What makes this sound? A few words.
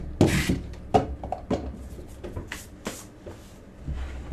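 card holders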